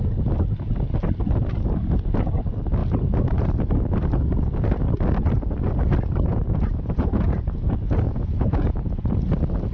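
Wind buffeting the microphone of a camera carried on a moving road bike: a loud, steady low rumble with constant rapid flutter.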